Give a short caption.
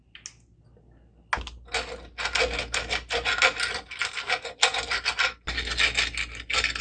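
Silicone pastry brush scrubbing over the grid plates of an Elekta electric waffle maker in rapid scratchy back-and-forth strokes.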